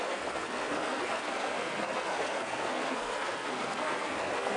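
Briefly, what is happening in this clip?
Shallow stream rushing over rocks: a steady rush of water.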